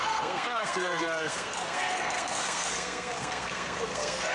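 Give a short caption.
Ice hockey game sound: spectators talking and calling out indistinctly, with sharp knocks of sticks, puck and players against the boards scattered through, over a steady low hum.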